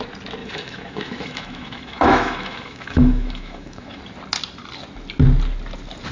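Close-miked eating sounds: a sandwich being handled and bitten, with a few sharp knocks, the loudest about one and a half seconds in and two more a second or so apart after it.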